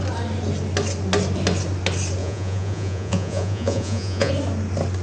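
Wooden spatula scraping and stirring chopped vegetables around a kadai, with a few irregular knocks of the spatula against the pan.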